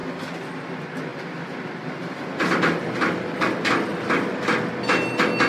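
Montgomery Kone elevator car setting off downward: a steady low hum, then from about halfway an irregular run of rattling, clattering knocks as the car shakes in motion.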